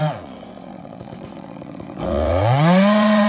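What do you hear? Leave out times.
Two-stroke chainsaw cutting into the trunk of a large tree.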